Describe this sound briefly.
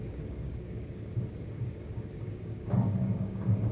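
Heavy diesel engine running steadily, heard from inside a truck cab.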